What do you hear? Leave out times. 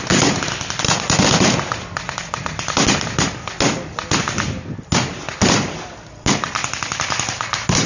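Battle gunfire with blank rounds.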